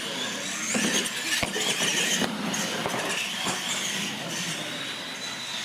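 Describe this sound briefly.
Radio-controlled monster trucks racing: motors and drivetrain gears whine high, rising and falling in pitch with the throttle, with a few sharp knocks as the trucks bounce and land on the concrete floor.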